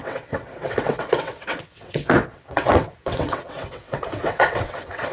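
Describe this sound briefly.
A cardboard Funko Pop box being opened and its plastic insert slid out: irregular rustles, scrapes and taps of cardboard and plastic packaging.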